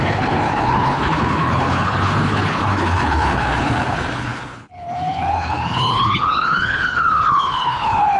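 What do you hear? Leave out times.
Wailing sirens of Belgian emergency vehicles, the pitch sliding slowly up and down. First an ambulance's siren heads away.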